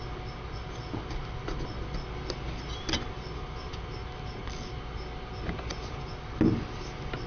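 Strips of watercolor paper being handled and woven: faint scattered rustles and light ticks over a low steady hum, with one sharper knock late on.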